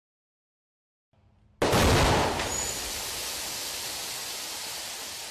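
Film special-effects pyrotechnic explosion: a sudden loud blast about two seconds in, followed by a steady rushing noise that slowly fades.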